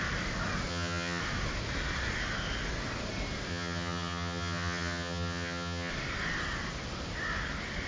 cakovice, park, rooks
Colony of nesting rooks, one of the biggest in Prague.
27 May 2011, ~13:00